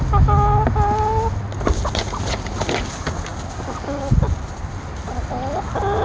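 Backyard hens clucking and calling while they feed on scraps. A drawn-out call comes about half a second in, a few sharp clicks follow, and more short clucks come near the end.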